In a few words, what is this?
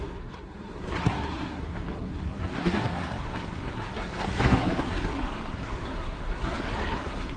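waves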